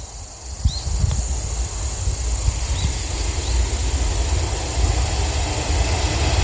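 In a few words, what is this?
train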